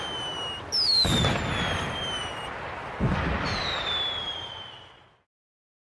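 Fireworks going off: a few sharp bangs, each followed by a whistle that falls slowly in pitch, the last about two and a half seconds in. The sound fades away about half a second before the end.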